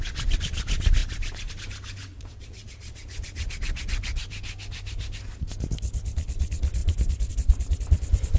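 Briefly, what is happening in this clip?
Hands rubbing together right up against a Blue Yeti microphone.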